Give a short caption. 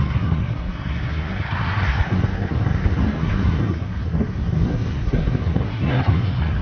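Boda boda motorcycle taxi on the move: engine running under heavy wind rumble on the microphone.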